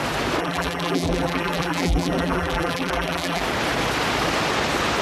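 Steady, even background noise with two low rumbles, about a second and a half and two seconds in.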